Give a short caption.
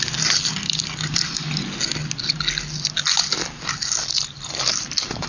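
Lay's potato chips being bitten and chewed close to the microphone: repeated bouts of crisp, crackling crunches with short quieter pauses between mouthfuls.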